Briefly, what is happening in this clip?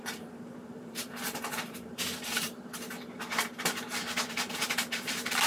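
Handling noise as model train cars are lifted out of and set back into a packaging insert tray.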